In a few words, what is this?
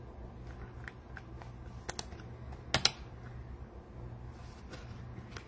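trading cards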